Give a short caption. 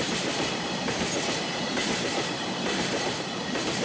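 Freight wagon wheels clattering hard over the rail joints at a level crossing as a train of tank wagons rushes past.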